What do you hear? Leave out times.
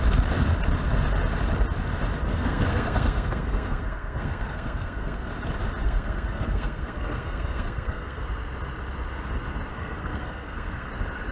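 Motorcycle riding at speed.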